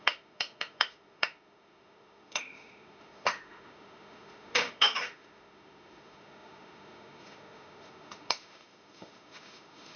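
Dish clatter in a stainless steel mixing bowl: a quick run of sharp clinks as a white bowl is knocked against it to tip in chopped boiled egg, then a few louder clanks, one with a brief metallic ring. After that comes a quieter stretch of a plastic spatula scraping and stirring the mixture, with the odd knock against the bowl.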